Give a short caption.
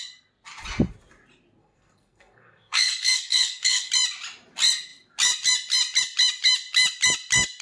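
Sun conures screeching.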